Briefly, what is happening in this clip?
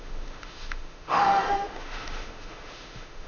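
A rock climber breathing hard under exertion: short, sharp exhales throughout.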